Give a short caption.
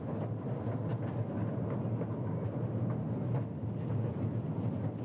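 Miniature joy-ride train running, heard from aboard its open coaches: a steady rumble of wheels on the narrow track with scattered clicks as they pass over rail joints.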